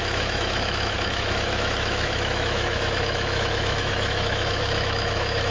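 Massey Ferguson tractor's diesel engine running steadily under load while belt-driving two tubewell pumps. Water gushes from the two outlet pipes into a concrete tank.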